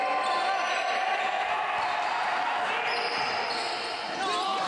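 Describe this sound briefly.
Indoor basketball game: the ball bouncing on the court floor, sneakers squeaking in short sharp arcs as players cut and stop, and voices calling across a reverberant sports hall.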